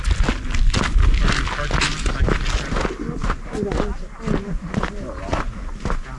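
Footsteps on a sandy, gravelly desert dirt trail, about two steps a second at a steady walking pace. Faint voices of other hikers are heard now and then.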